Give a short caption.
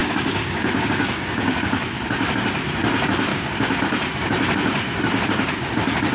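Goods train wagons rolling past, loud, their wheels clattering over the rail joints in a steady, evenly spaced clickety-clack.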